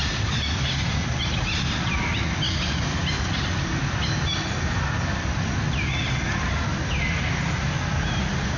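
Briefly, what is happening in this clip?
Outdoor woodland ambience: birds calling over a steady low rumble.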